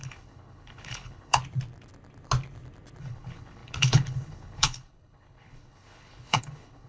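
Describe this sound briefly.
Computer keyboard being typed on: scattered single keystrokes at irregular intervals, with short pauses between them.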